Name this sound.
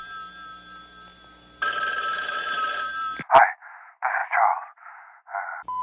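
telephone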